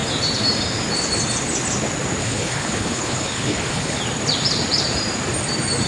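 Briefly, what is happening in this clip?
Forest ambience: birds chirping and trilling on and off, a steady high-pitched insect drone throughout, and a steady low rush that fits the stream beside the garden.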